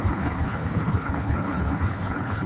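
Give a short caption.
Steady drone of a car's engine and tyres on the road, heard from inside the moving car.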